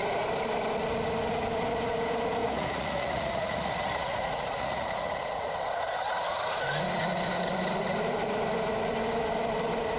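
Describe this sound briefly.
Traxxas UDR radio-controlled desert truck driving over grass, heard from a camera mounted on the truck: its brushless electric motor whines, coming and going and shifting in pitch with the throttle, over a steady loud rush of wind and tyre noise.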